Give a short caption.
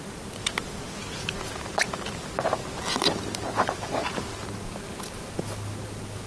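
Irregular sharp clicks and light knocks from hands handling a plastic solar power bank and a folding solar panel.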